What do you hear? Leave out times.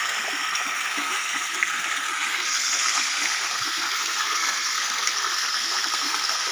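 Shallow stream water running steadily over and between rocks.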